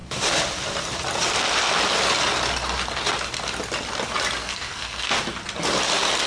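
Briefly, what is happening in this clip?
Packing material rustling and crinkling as hands dig through a plant shipping box.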